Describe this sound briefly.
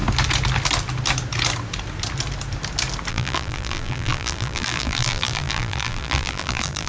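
Computer keyboard typing: rapid, irregular key clicks that go on without a break while code is being written.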